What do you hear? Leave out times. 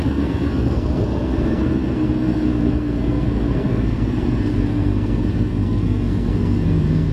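Sport motorcycle engine accelerating hard through the gears.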